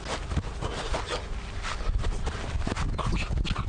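Sparring in the middle of a boxing round: many short hits and scuffs from gloves and feet, with hard breathing from the fighters, over a steady low rumble on the microphone.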